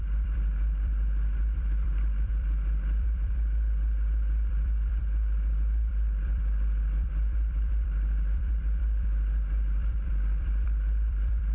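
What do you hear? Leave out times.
Sport motorcycle engine idling steadily, heard through a camera mounted on the bike, with other motorcycles idling around it.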